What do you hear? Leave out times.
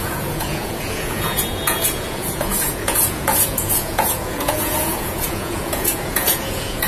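Metal spoon scraping and clinking against a steel bowl while thick semolina batter is scooped out onto a plate.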